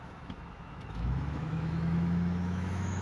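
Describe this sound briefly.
Vehicle engine and road noise heard from inside the cab. The engine runs quieter while the vehicle eases through a stop-sign junction.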